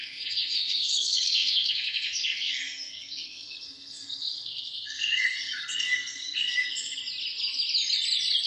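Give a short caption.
Recorded birdsong: several songbirds chirping and trilling without a break.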